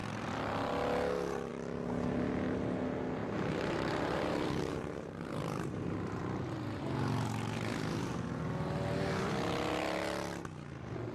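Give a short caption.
A continuous stream of motorcycles, mostly big cruiser and touring bikes, riding past one after another. Each engine note swells and drops in pitch as it goes by, with several bikes overlapping at once.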